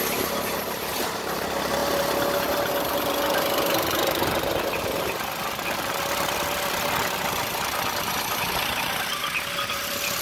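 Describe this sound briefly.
Small motorbike engines running while riding along a road, with wind buffeting the microphone.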